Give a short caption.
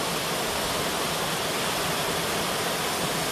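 Waterfall cascading down sloping rock slabs: a steady, even rush of water.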